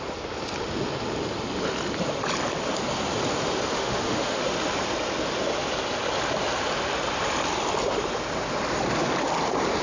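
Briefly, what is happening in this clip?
Small Black Sea waves lapping onto a sandy beach.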